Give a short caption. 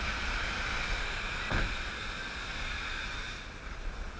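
Semi truck's diesel engine running at low speed, heard from inside the cab.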